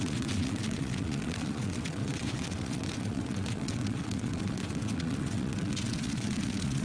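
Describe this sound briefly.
Wood fire burning in a stove: a steady low rumble of flame with scattered sharp crackles and pops.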